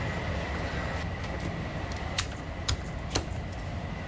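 Four sharp knocks in the second half, metal utensils striking a thick wooden chopping block while roast duck is being cut, over a steady low background rumble and a faint steady high tone.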